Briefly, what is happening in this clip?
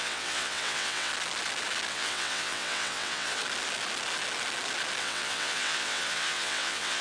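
Flexwing microlight trike in cruising flight: its engine and propeller run at a steady, unchanging note under loud rushing wind.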